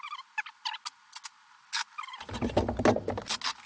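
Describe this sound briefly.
Fast-forwarded audio of drywall work.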